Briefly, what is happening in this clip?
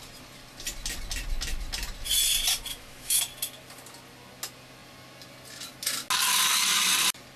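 Metal clinks and clanks from a floor jack as its long handle is worked to raise a car, some clinks ringing briefly.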